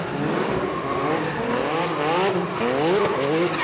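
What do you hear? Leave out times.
BMW drift car engines revving hard up and down over and over as they drift and do burnouts, with the tyres screeching in long held squeals.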